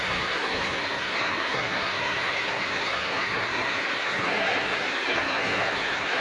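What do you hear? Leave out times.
Steady rain falling on dense tree foliage, an even hiss of drops.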